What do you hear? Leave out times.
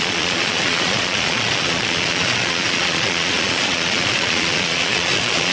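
Steady rushing wind noise from airflow over the onboard camera of an FPV flying-wing plane in flight, an even hiss at constant level throughout.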